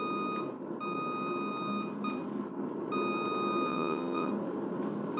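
Low-frequency radio range signal in a pilot's headset: a steady tone keyed in Morse N, dash-dot, repeating about every two seconds over a steady low background noise. The aircraft is off the on-course beam, inside the N quadrant.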